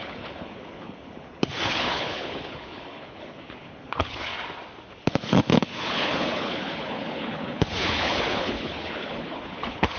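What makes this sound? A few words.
fireworks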